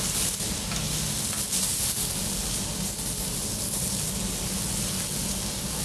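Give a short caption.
Food sizzling steadily on a hot teppanyaki iron griddle.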